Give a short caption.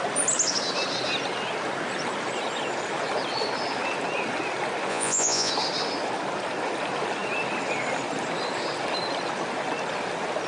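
Steady rush of running water with small birds chirping throughout.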